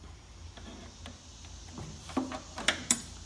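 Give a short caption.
Scattered light metallic clicks and knocks of a T-handle Allen key and fuel-rail hardware being worked loose on an engine's intake manifold.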